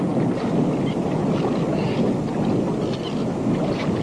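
Wind buffeting the microphone: a steady, rough rumble.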